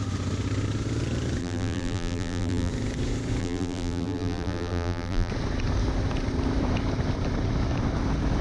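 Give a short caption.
Motorcycle engine running at road speed, heard from the bike with wind and the hiss of tyres on a wet road.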